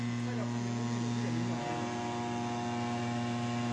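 CNC router's spindle motor running, turning a polishing disc against a flat slab: a loud, steady electric hum, its low tone shifting slightly about two seconds in.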